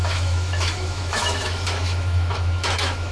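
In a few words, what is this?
spoon and pot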